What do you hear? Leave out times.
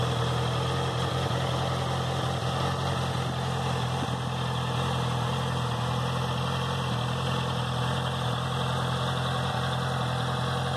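Honda CBR650F's inline-four engine idling steadily through its stock exhaust.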